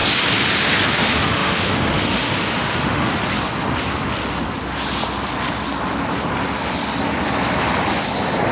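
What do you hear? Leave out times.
Emirates Airbus A380 jet engines on final approach.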